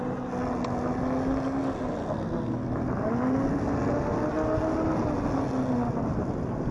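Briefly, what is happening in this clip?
A 150-horsepower outboard motor running at low speed.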